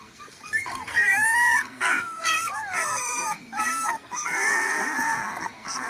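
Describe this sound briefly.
Two-and-a-half-week-old puppies whimpering and squeaking: many short, high cries that rise and fall, often overlapping.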